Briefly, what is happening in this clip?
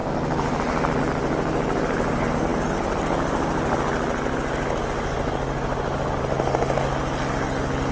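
Robinson R44 helicopter lifting off: its piston engine and two-bladed main rotor make a steady low drone.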